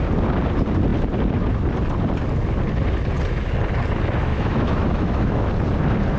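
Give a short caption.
Wind buffeting the microphone of a mountain bike descending a rocky dirt trail at speed, over the steady rumble of tyres on loose dirt and stones, with scattered small rattles and knocks from the bike.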